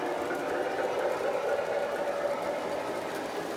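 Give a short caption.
An O gauge model freight train led by an MTH Alco RS-3 diesel locomotive running along three-rail track: the steady whir of the motor and the clatter of wheels over the rails.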